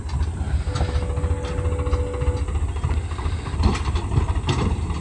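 Swaraj 744 XT tractor's diesel engine running steadily under load as it pulls a fully loaded trolley, a low rumble with wind hiss. A faint steady tone comes in about a second in and lasts about a second and a half.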